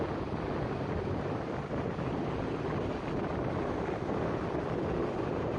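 Strong wind buffeting the microphone over the steady wash of breaking surf.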